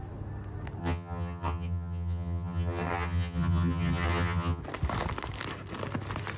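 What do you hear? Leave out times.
Plastic mailer bag crinkling and crumpling in the hands.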